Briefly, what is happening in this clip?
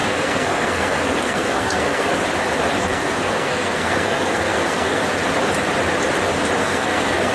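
Batter-coated cauliflower pieces deep-frying in hot oil in a kadai: a steady sizzle with scattered small crackles.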